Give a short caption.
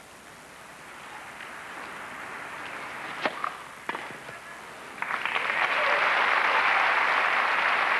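Tennis crowd applauding in two long stretches.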